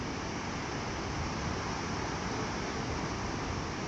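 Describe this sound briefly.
Ocean surf breaking on a rocky shore: a continuous rush of waves that swells and eases slowly.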